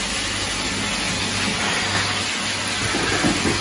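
Halved nectarines sizzling in butter and sugar in a frying pan as the sugar caramelizes: a steady hiss.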